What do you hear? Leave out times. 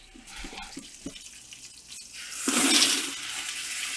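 Kitchen tap running water into a pot.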